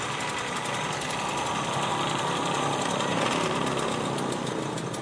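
Ryu mini bandsaw with a 350-watt electric motor running steadily, its motor and blade humming evenly without cutting.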